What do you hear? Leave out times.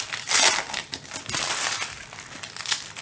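Foil trading-card packs crinkling and tearing as they are ripped open by hand.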